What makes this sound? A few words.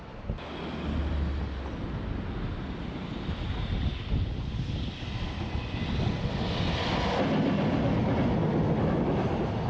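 train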